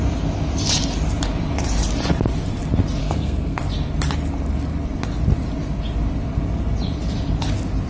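A fork stirring and lifting saucy black bean instant noodles in a bowl: soft wet squishing with scattered clicks of the fork against the bowl. The loudest is a quick double click about two seconds in.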